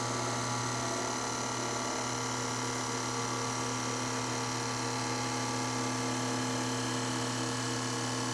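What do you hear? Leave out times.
CNC wood lathe (Auto-Motion Motioncat) running as its cutter turns a wooden baseball bat: a steady mechanical hum with the continuous hiss of the tool cutting wood, unbroken throughout.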